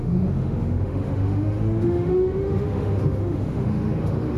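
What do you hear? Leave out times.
Volvo B10BLE bus with a ZF automatic gearbox, heard from inside the passenger saloon as it accelerates.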